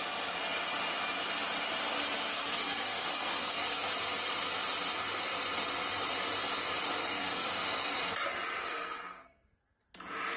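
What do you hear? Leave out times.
Epple BS 125 GS metal band saw running and cutting a steel tube dry, without cutting oil: a steady whine with a rasp of the blade.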